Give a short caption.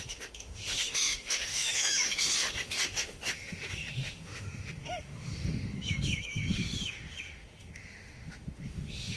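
A flock of gulls calling repeatedly in short harsh series.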